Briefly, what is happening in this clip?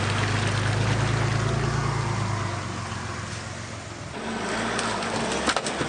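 Four-wheel-drive engine running under load as the vehicle crawls through a muddy boghole, with a few sharp knocks along the way.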